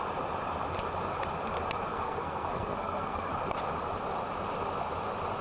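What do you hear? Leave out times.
Rain-swollen runoff rushing steadily down a rocky cascade.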